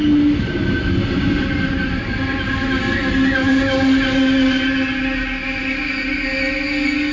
michelau, station
At the station of Michelau on a sunday morning. A train driving in, a few passengers enter the train, the train leaves the station again - the morning silence.
Michelau, Bahnhof
Am Bahnhof von Michelau an einem Sonntagmorgen. Ein Zug fährt ein, ein paar Fahrgäste steigen ein, der Zug fährt wieder aus dem Bahnhof heraus - die Morgenstille.
Michelau, gare
À la gare de Michelau, un dimanche matin. Un train entre en gare, quelques rares passagers montent dans le train le train quitte à nouveau la gare – le silence du matin
Project - Klangraum Our - topographic field recordings, sound objects and social ambiences